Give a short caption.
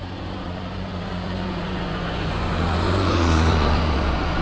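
Small motor scooter engine running on a road.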